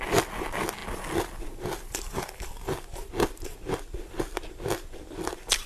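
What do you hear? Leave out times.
Crushed sweet coloured ice crunching as it is chewed.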